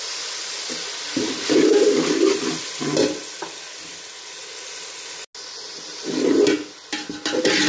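Meat curry sizzling in hot oil in a steel pot, the hiss slowly dying down, while a metal slotted spatula scrapes and stirs it in several short bouts.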